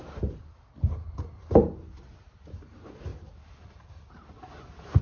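Leather cowboy boots being pulled on: scuffing and rubbing, with a few thuds of boot heels on a wooden porch deck. The loudest thud comes about one and a half seconds in, with two more near the end.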